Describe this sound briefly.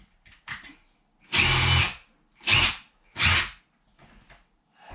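Cordless drill driving screws into the timber door post to fix a hinge.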